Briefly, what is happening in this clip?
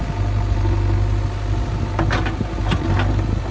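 JCB 3DX Super backhoe loader's diesel engine running steadily.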